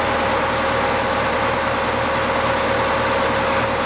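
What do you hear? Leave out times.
Tractor engine running steadily, powering the hydraulics of a tractor-mounted Foster D2 backhoe as its boom and bucket are worked, with a steady whine over the engine.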